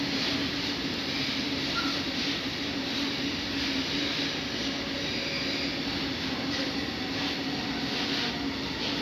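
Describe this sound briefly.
Freight train of high-sided hopper wagons rolling past at speed: a loud, steady rumble and rush of wheels on rail, with repeated clacks and a steady low hum underneath.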